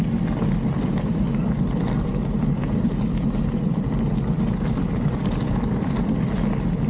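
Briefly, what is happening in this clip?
Mountain bike riding down a rocky trail: a steady low rush, typical of wind buffeting the microphone at speed, with scattered knocks and rattles of the tyres and frame over stones.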